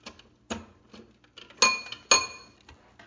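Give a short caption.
Electric hand mixer running steadily as its beaters whip cake batter in a glass bowl.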